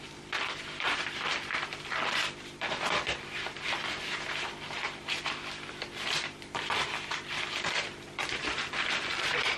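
Crinkly plastic packet rustling and crackling in irregular bursts as it is cut with a kitchen knife and pulled open by hand, with one louder sharp crackle near the end.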